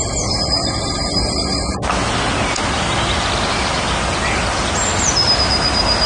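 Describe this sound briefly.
Songbirds singing over a steady background noise. A whistled phrase that starts high, drops.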